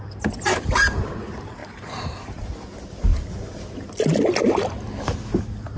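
Scattered handling noises on a fishing boat: a few sharp clicks about half a second in, a low knock, a louder cluster of short rattling knocks about four and a half seconds in, and a single low thump a little later.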